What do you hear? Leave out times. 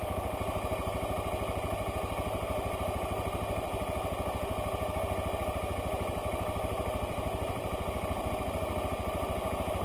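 An off-road vehicle's engine idling steadily while the vehicle stands still.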